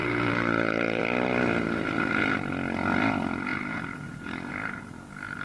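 Racing quad (ATV) engines going past at speed: the first is loudest about a second in, its pitch dropping as it goes by, and a second quad follows a little fainter around three seconds in.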